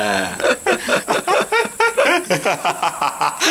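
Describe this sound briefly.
A man laughing: a long drawn-out vocal sound that drops in pitch.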